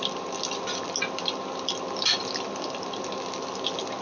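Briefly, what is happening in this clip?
Batter-coated cauliflower chops deep-frying in hot oil in a karai: a steady sizzle full of small crackles and pops, with one sharper pop late on. A steady low hum runs underneath.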